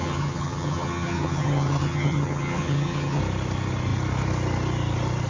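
Motorcycle engine running steadily while the bike is ridden, a continuous low drone with no let-up.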